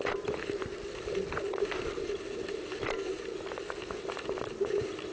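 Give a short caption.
Underwater sound picked up by a camera held under lake water: a steady low hum with scattered sharp clicks and taps.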